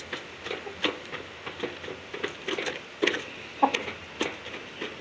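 Hens pecking feed from a hanging feeder's pan: irregular light taps and clicks of beaks on the pan and in the feed, a few each second.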